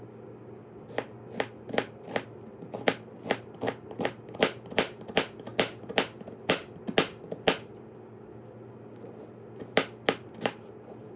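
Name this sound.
knife chopping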